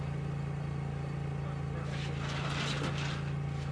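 A steady machine hum. About two seconds in, a stretch of rustling, scraping noise joins it, and a short sharp sound comes near the end.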